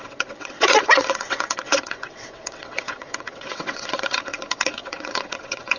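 Small clicks and scrapes of an insulated screwdriver turning a terminal screw on the back of a plastic fused switch as a wire is tightened in, with a louder cluster of clicks about a second in.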